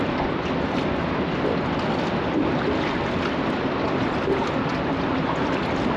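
Steady rush of choppy river water, with a couple of faint knocks about two and a half and four and a half seconds in.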